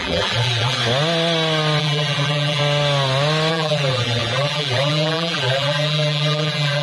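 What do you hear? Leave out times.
Husqvarna 395XP two-stroke chainsaw held at full throttle through two long cuts into a teak log, its pitch dropping back between the cuts.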